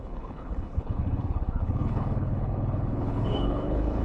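Royal Enfield single-cylinder motorcycle engine running with a rapid low pulse as the bike pulls away and rides on. The note steadies and grows a little louder from about a second in.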